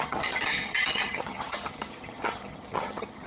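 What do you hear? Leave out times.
Close-miked chewing of a mouthful of kimchi-braised pork back rib stew and rice: an irregular run of short mouth clicks and crunches.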